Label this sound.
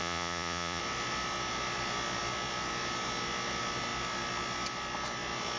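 air conditioner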